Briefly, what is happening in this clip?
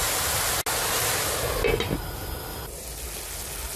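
Chopped mushrooms sizzling steadily in a pan while the water they have released cooks off.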